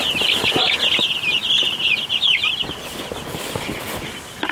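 A brood of baby chicks peeping together in a dense chorus of rapid, high chirps, which fades out about three seconds in. A couple of short, louder calls follow near the end.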